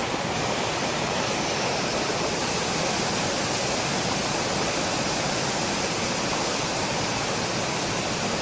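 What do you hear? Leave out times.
Boyana Waterfall pouring onto the rocks below: a steady rush of falling water.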